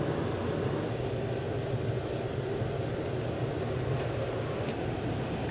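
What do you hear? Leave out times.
Thin noodles deep-frying in a wok of hot oil, a steady bubbling sizzle over the low rush of a gas wok burner.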